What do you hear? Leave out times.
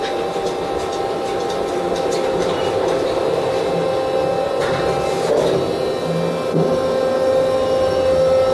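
Kone elevator cab's ventilation fan humming steadily with a few fixed whining tones; to a knowing ear it sounds like an Otis fan.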